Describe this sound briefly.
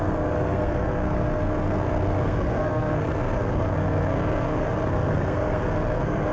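Light aircraft's Rotax 912 four-cylinder engine and propeller running steadily at takeoff power, heard from inside the cockpit as the plane rolls and climbs out. The engine tone holds constant with no change in pitch.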